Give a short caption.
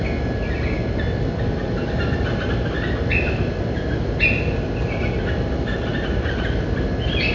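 Small caged finches chirping: short high calls at irregular intervals, a few louder than the rest, over a steady low background hum.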